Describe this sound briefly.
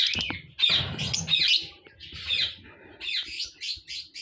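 Caged lovebirds chattering: runs of high-pitched chirps and squawks coming in bursts, with a few short dull knocks in between.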